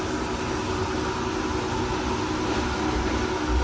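Electric motor driving a chakki flour mill, running steadily while the mill grinds wheat into atta: an even mechanical hum with a whir.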